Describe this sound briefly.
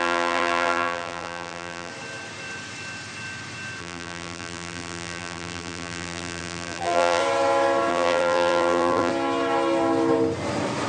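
Norfolk Southern diesel locomotive's K5LA five-chime air horn sounding three blasts.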